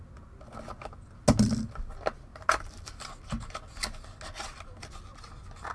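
Shrink-wrap being slit and pulled off a cardboard trading-card box, a run of irregular scrapes and clicks with a sharp knock about one and a half seconds in.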